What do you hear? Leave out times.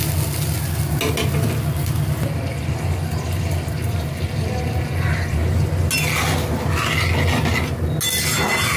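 Potato pieces frying in spiced masala paste in a non-stick wok, sizzling loudly while a spatula stirs and scrapes the pan.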